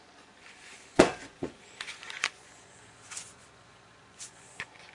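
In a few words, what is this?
handling noise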